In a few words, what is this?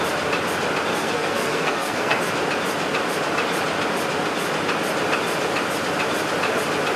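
printing press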